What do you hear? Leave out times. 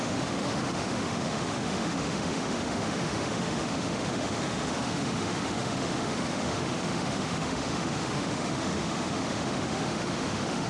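A steady, even rushing noise that runs without a break.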